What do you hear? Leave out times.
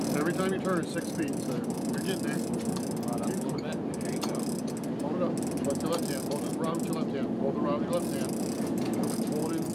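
Large conventional big-game fishing reel being cranked by hand, its gears clicking and ratcheting continuously while a fish is reeled in, over a steady background of boat and wind noise.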